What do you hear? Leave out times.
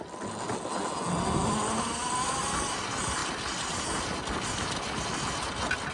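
Volcon Grunt electric off-road motorcycle riding over rough dirt: steady tyre and chassis rattle. After a quieter stretch.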